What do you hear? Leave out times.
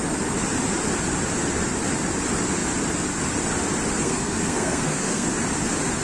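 Water released from a dam rushing and churning in the turbulent pool below the spillway.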